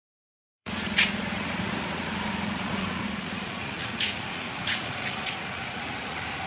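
Motor vehicle engine running steadily with street background noise, starting suddenly about half a second in; a low hum fades a few seconds later, and a few short high squeaks sound briefly.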